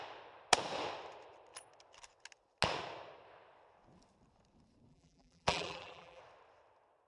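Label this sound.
rifle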